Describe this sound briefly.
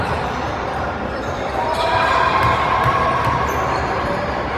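Basketballs bouncing on a hardwood gym floor, the knocks echoing through a large hall over a low background murmur.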